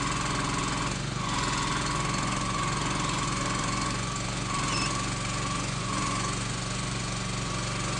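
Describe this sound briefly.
Small engine driving a Kranman log loader's hydraulics, running steadily under a constant high whine, with occasional knocks as the crane and grapple work the logs.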